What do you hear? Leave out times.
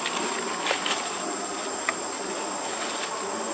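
Insects trilling and buzzing steadily in the forest, a constant high-pitched drone, with a few soft clicks here and there.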